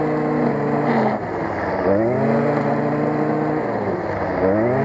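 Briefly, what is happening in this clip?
Stihl FS 55 brush cutter's small two-stroke engine running at cutting speed with a nylon line head.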